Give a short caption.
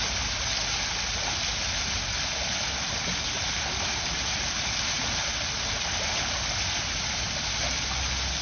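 Water from a cone-shaped stone fountain cascading down its sides and splashing into the basin: a steady rushing hiss.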